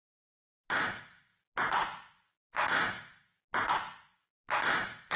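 Table tennis ball hits in a rally, about one a second and quickening near the end, each sharp click echoing briefly.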